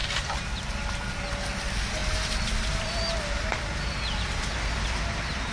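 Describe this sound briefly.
Drawn-out animal calls held on one pitch, several in a row, with faint short high chirps over a steady low rumble.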